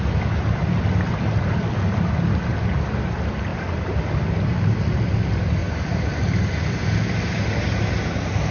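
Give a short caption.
Steady rush of floodwater over a road as motorbikes ride through it, with the low hum of their engines.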